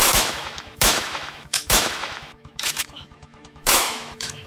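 Four sharp gunshot-like bangs, each with a short fading tail: three about a second apart, then a last one near the end. The first and last are the loudest.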